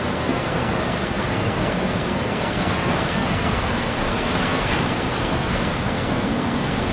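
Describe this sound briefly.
Boat engines running amid rushing, churning water, with wind buffeting the microphone.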